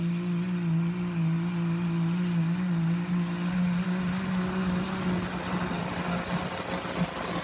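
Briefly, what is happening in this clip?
Diesel pickup trucks pulling a weight-transfer sled at full throttle, each engine holding a steady high-rpm note, with people's voices over the first truck.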